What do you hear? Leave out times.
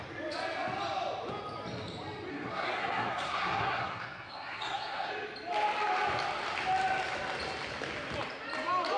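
Basketball bouncing on a gym's hardwood floor amid indistinct shouting from players and spectators, echoing in the large hall.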